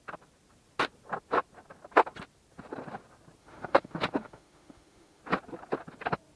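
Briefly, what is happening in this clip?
Sped-up timelapse audio of someone working in a room: a fast, irregular jumble of short clicks, knocks and scrapes from handling cables, tools and equipment.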